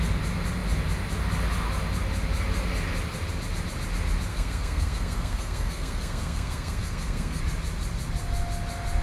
Zhonghua Rd., Hualien City - Train traveling through
In large trees, Traffic Sound, Cicadas sound, Train traveling through